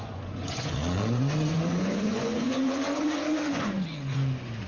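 Demolition derby pickup truck engine revving hard: from about a second in it climbs steadily in pitch for a couple of seconds, then drops back just before the end, over a noisy din of other engines.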